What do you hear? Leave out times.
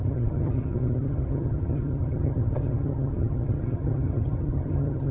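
Hands breading raw chicken tenders in a dish of crumbs: faint rustling.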